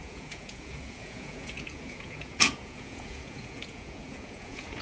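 Hands pulling sticky jackfruit bulbs out of the cut fruit: faint soft, wet handling sounds and small clicks, with one sharp click about two and a half seconds in.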